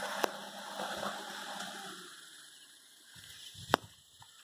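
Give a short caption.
A running Maruti Suzuki Swift.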